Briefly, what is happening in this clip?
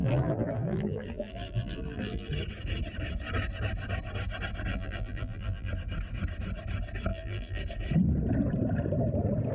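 Underwater rasping as a diver scrapes fouling off a boat's propeller and running gear with a hand scraper, heard through the water.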